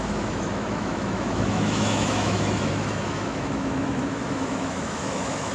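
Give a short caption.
Steady road and tyre noise with engine hum, heard from inside a car's cabin while driving on an expressway.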